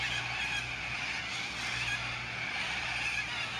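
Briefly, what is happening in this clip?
A large flock of cockatoos screeching at once in a dense, unbroken chorus from the treetops, the evening gathering at their roost trees.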